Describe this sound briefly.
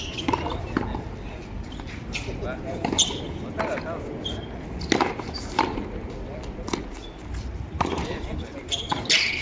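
A rally of frontón a mano: the ball struck by bare or gloved hands and smacking off the front wall and the concrete floor in sharp knocks at irregular intervals, with players' voices around them.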